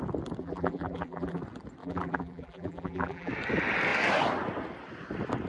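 Large cloth flag on a pole flapping and snapping hard in strong wind, a rapid irregular clatter over rushing wind noise. A louder rush of noise swells and fades about three to five seconds in.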